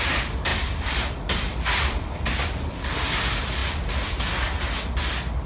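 Bristle hand brush sweeping sawdust off a freshly sawn eucalyptus slab: a run of faint swishes, about two strokes a second.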